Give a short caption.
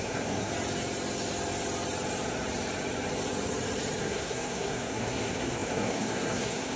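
Automatic band-saw log cutter for toilet-paper and kitchen-towel rolls running with a steady mechanical hum.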